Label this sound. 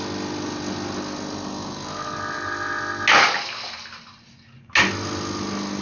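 espresso machine pump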